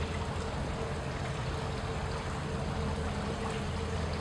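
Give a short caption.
Small fountain trickling steadily, with a constant low hum and a steady mid-pitched tone underneath.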